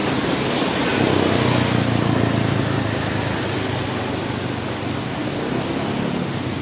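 Steady outdoor hiss with a low hum that swells about a second in and fades after about six seconds, like a distant motor.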